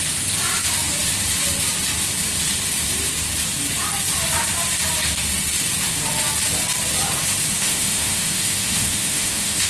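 Pork steak frying in a hot steel pan with butter: a steady sizzle with small crackles throughout.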